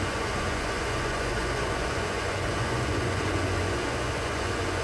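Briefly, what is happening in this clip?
Steady low hum under an even hiss, with no distinct events: background machinery or ventilation noise.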